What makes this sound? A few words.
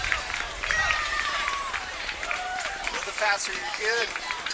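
voices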